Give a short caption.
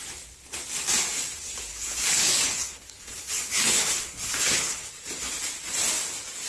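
Clear plastic wrapping on a rolled-up mattress crinkling and rustling as it is cut and pulled away.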